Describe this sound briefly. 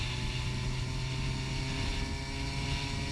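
Racing kart engine heard from onboard, its revs climbing as it accelerates and falling back as it slows for corners, several times over.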